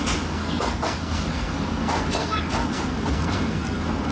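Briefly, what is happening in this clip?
Choshi Electric Railway 2000-series electric train running, heard from inside the car: a steady low rumble from the motors and wheels, with repeated sharp clacks of the wheels over rail joints.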